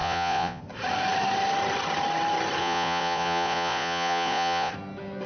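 Small electric motor and gears of a toy remote-control car whirring as it drives, with a steady whine: a short burst, then after a brief pause a longer run of about four seconds.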